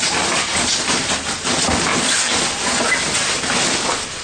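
Thin plastic packaging bag rustling and crinkling as it is pulled off and gathered up by hand, loudest about two seconds in.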